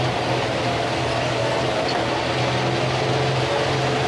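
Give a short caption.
John Deere 4075R compact tractor running under load, its PTO driving a RhinoAg TS10 10-foot flex-wing rotary mower through tall grass: a steady mechanical drone with a constant low hum.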